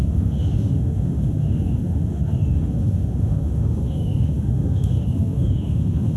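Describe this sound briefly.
Outdoor background.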